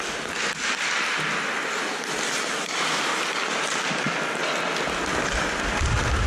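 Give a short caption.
Steady hiss of ice skates scraping and gliding on the rink during a hockey game, with a few sharp clicks.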